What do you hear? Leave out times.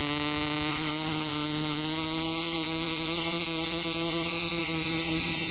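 Taipan 1.00 cc model diesel engine, a small two-stroke, running at full speed on a test stand with its propeller turning: a high-pitched buzz.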